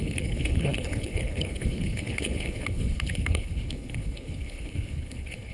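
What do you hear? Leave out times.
Wind rushing and buffeting over an action camera's microphone as it moves fast along a rough dirt trail, with scattered clicks and knocks.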